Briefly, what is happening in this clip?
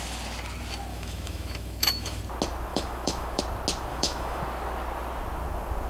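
Hammer driving a tent stake into the ground: a lighter tap with a short metallic ring.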